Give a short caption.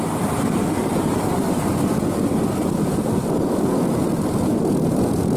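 Steady engine and road noise of heavy trucks on the move, heard at close range from a vehicle driving alongside them.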